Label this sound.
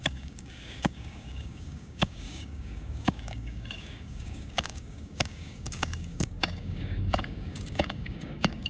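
digging tool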